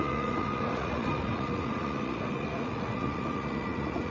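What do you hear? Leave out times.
Passenger train running at speed, heard from inside the carriage.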